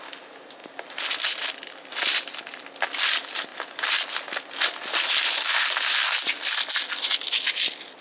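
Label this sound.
shrink-wrap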